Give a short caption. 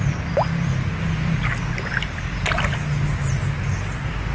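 Fish feeding at the water's surface on floating bread: a few short splashes and plops.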